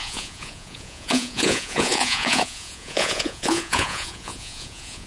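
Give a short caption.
Cleaver chopping and trimming fresh bamboo shoots: a run of sharp, irregular chops and cracks, a few of them longer rasping strokes.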